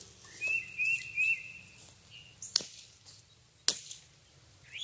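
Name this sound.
hammer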